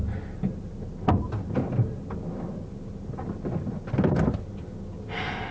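Knocks and clunks of a car's doors and interior being handled during a search: a sharp click about a second in, a few lighter knocks, and a louder clatter about four seconds in, then a short hiss near the end, over a low steady hum.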